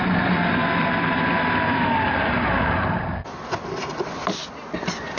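Electric drill in a portable drill stand running steadily as it bores into a wooden board, its whine sagging in pitch shortly before it stops. Then a few light, sharp clicks as small wooden dowels are pushed into the drilled holes by hand.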